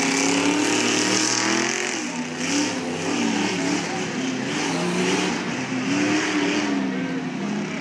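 Lifted mud-bog truck's engine revving hard as it ploughs through a mud pit, its pitch rising and falling again and again as the throttle is worked.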